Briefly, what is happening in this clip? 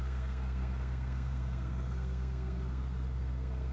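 A loud, steady engine hum, like a motor idling, unchanging throughout.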